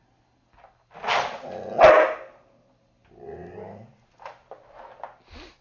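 Australian Shepherd in a wire crate giving one sharp bark about one and a half seconds in, after a shorter huff, then a low growl. This is the defensive reaction of a crate-reactive dog to a person standing close to its crate. Faint clicks and rattles follow as the dog moves about inside the crate.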